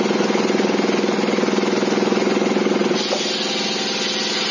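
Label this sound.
circular saw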